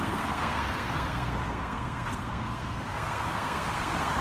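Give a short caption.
Steady road traffic.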